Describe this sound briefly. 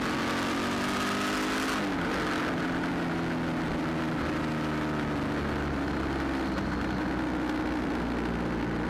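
Yamaha Tracer 700's 689 cc parallel-twin engine running under way, its pitch rising and falling several times as the bike accelerates, shifts and eases off.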